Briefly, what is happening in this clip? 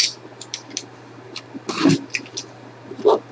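Cardboard and paper handling as a trading-card box is slid out of its sleeve and its lid opened. The sound comes as intermittent rustles and scrapes with short gaps between them.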